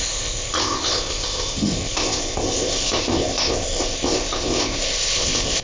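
Chopped tomatoes sizzling in hot oil and ghee with fried onions in a stainless steel pressure cooker, while a spoon stirs them with repeated scrapes and knocks against the pot. The sizzle drops away suddenly about five and a half seconds in.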